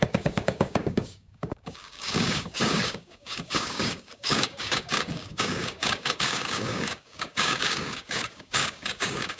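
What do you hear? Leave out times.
Electric drill driving long screws into a pine frame.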